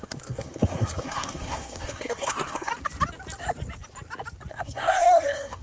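Rapid thumps and rustling of someone walking or running over grass and sand while carrying a phone. A high cry falling in pitch rings out about four and a half seconds in, with a few shorter high calls before it.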